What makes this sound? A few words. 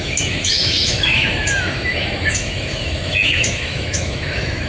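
birds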